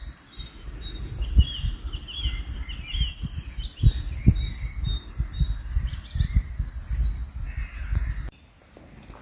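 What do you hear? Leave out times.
Woodland birds singing and chirping.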